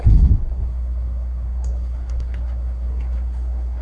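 Scattered faint clicks of a computer mouse and keyboard while a password is copied from a text note and pasted into a web form, over a steady low hum.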